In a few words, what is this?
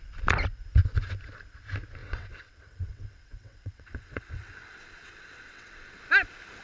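whitewater rapids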